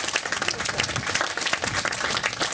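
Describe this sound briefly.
Audience applauding: dense, steady clapping from many hands, kept up without a break.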